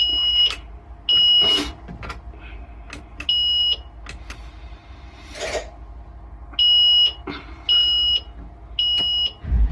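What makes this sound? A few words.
warning buzzer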